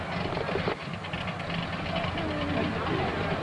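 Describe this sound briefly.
Mud-bog truck on tractor tires, its engine running hard through a deep mud pit. The pitch rises and falls.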